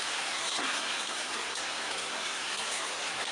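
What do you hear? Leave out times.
Heavy rain falling steadily, with many sharp ticks of drops hitting nearby surfaces.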